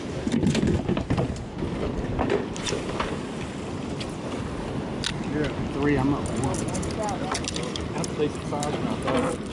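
A cluster of loud knocks and clicks about half a second in, then a few scattered clicks, over steady outdoor background noise with faint voices.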